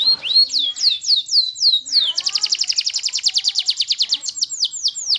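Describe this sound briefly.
Domestic canary singing: long runs of fast trills, each a rapid string of repeated high notes, switching from one trill to the next with short breaks.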